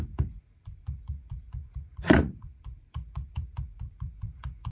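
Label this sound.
heat gun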